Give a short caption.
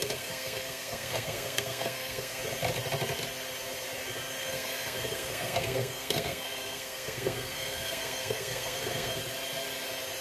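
Electric hand mixer running steadily at speed, its beaters whirring through a batter of creamed butter and eggs, with occasional short knocks.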